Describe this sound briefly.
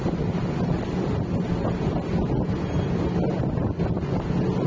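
Steady wind blowing across the microphone over the rush of water churning along the hull of a large ship under way at sea, with a low, even drone underneath.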